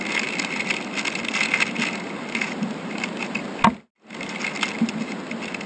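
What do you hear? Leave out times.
Clear plastic packaging bag crinkling and rustling as it is handled and opened, in a dense, irregular crackle.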